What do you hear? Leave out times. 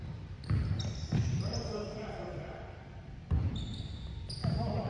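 Men's league basketball game on a hardwood court: the ball bouncing repeatedly, sneakers squeaking in short high chirps, and players calling out, echoing in a large gym.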